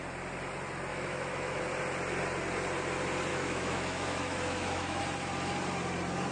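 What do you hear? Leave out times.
Erkunt Kısmet 55e B orchard tractor's diesel engine running steadily under load as it pulls a nine-tine chisel cultivator through the soil.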